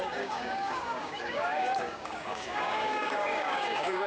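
Overlapping voices of several people chatting and calling out, no single clear speaker.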